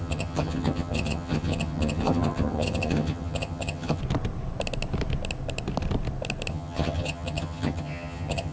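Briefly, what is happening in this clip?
Typing on a laptop keyboard: soft key clicks in quick, uneven runs throughout, with faint voices in the background now and then.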